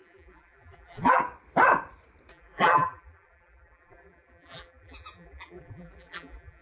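A dog barking three times, sharp single barks about half a second to a second apart.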